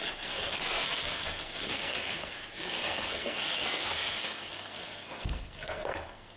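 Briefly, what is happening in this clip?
Thin plastic bag crinkling and rustling as it is pulled off a benchtop belt sander.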